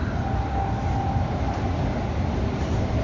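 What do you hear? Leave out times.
CAF-built MTR Tung Chung Line train heard from inside a carriage, running with a steady low rumble.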